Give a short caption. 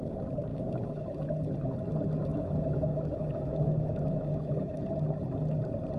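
Steady low machine hum carried through the water in an underwater recording, over a constant wash of water noise and bubbling.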